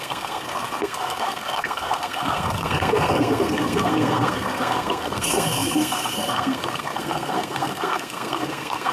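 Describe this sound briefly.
A scuba diver breathing through a regulator, heard underwater.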